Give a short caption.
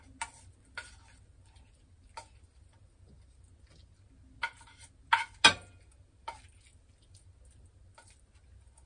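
Wooden spatula and chopsticks knocking, clicking and scraping against a frying pan as scrambled egg is broken up and served out.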